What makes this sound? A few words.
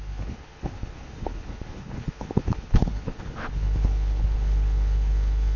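boiling water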